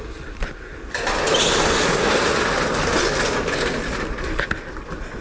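Corrugated metal rolling shutter being pulled down, a rattling rush that starts about a second in and lasts about three seconds, over a steady low rumble.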